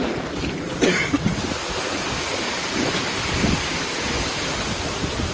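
Rushing whitewater churning through a river rapids ride channel, with wind buffeting the microphone. A sharp hit stands out about half a second in.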